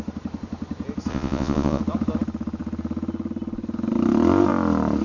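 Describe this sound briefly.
Single-cylinder Yamaha YBR motorcycle engine running through an SC-Project extended slip-on exhaust with a bent tip, held on by hand. The throttle is blipped several times, each rev rising and falling back.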